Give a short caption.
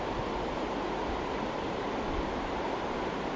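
River water rushing steadily past.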